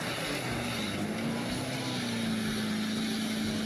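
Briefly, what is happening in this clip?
Water tanker truck's engine labouring as the truck ploughs through deep mud.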